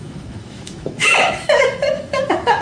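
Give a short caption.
Paper gift bag rustling and crinkling as a cat pushes its head into it.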